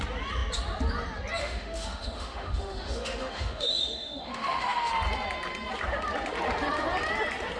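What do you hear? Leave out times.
Basketball bouncing on a wooden gym floor during play, in a large sports hall.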